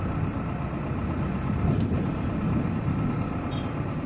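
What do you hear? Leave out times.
Tata Marcopolo bus engine running as the bus drives, heard inside the cabin: a dense rumble with a steady whine over it that drops out and comes back several times.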